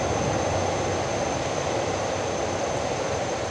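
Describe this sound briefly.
Passenger train's coaches rolling out along the platform, the train noise slowly fading into a steady rush of rain and wind. A faint thin high tone holds through most of it.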